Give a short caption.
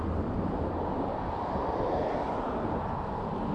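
Wind buffeting the microphone of a handlebar-mounted action camera on a moving bicycle: a steady, deep rush of noise.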